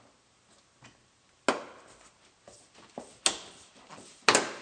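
Car door's outer window sweep being pressed onto the top edge of the door by hand, its clips snapping into place: three sharp snaps a second or so apart, the last the loudest, with a few fainter clicks between.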